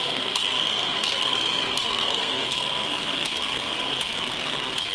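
Loud, steady machine noise of a power forging hammer running in a forge shop, with a constant high hiss and faint regular knocks about every 0.7 seconds.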